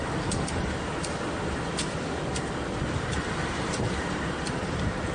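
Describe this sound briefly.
GE C44-9W diesel-electric locomotive idling at a standstill: its 16-cylinder GE 7FDL diesel gives a steady, even rumble. Scattered short, sharp ticks sound over it.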